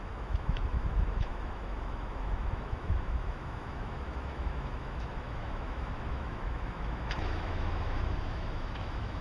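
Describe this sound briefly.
Steady low wind rumble on the microphone.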